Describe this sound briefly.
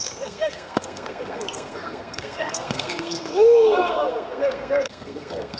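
Futsal game in play: players calling and shouting to one another in scattered bursts, with the short thuds of the ball being kicked and bouncing on the hard court.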